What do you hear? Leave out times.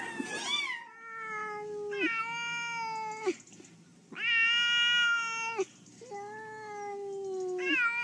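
Cats meowing: first a litter of kittens mewing over one another.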